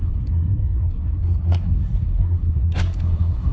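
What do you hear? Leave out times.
Steady low rumble of engine and road noise heard inside the cab of a Honda N-VAN (660 cc three-cylinder, six-speed manual) while it is being driven.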